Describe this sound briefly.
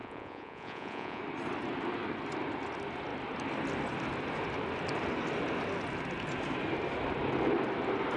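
Jet airliner's engines, a steady rushing rumble that grows gradually louder across the whole stretch as the aircraft comes closer.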